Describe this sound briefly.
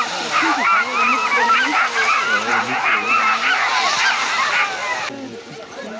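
Many sled dogs barking and yelping at once, a dense chorus of overlapping high calls.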